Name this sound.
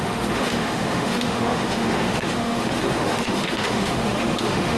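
utensils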